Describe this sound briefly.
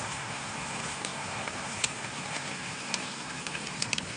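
Burning couch crackling, with faint sharp pops scattered throughout over a steady low hiss of flames.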